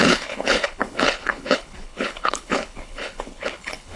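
Close-miked chewing of a crunchy chocolate ball: a quick run of sharp crunches, about three or four a second, loudest just after the start.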